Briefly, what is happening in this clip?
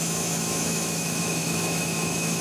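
Milling machine running through a trial cut at a quarter of full speed.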